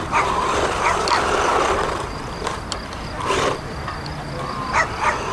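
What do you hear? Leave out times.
Funtek MT12 radio-controlled monster truck driving on a dirt track: its electric motor and gears whine and its tyres run over loose dirt.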